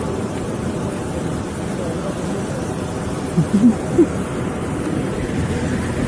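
Steady rush of water from a rocky mountain stream and waterfall, with a few short distant voices about three and a half seconds in.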